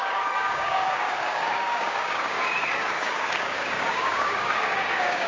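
Crowd applauding steadily, with scattered voices heard over the clapping.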